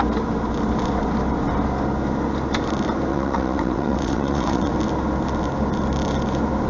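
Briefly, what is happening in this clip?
Engine and tyre noise of a car on the move, picked up by a windscreen dashcam inside the cabin: a steady drone with scattered light rattles and clicks.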